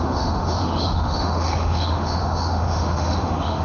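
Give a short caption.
Small songbirds singing in woodland: short chirps repeated again and again.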